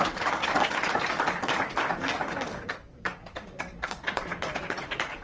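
Audience applauding: dense clapping that breaks off about three seconds in, followed by scattered single claps.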